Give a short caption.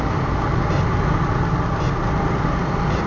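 Motorcycle engine running steadily while riding along a road, with road noise, heard from a camera on the bike.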